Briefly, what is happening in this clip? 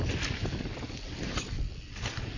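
Mountain bike rolling fast down a dirt trail: wind buffeting the microphone and tyre rumble, with frequent short rattles and knocks from bumps.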